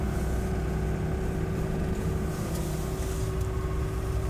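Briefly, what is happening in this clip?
Bombardier snowcat's diesel engine running with a steady low drone as it works through deep snow, heard from inside the cab.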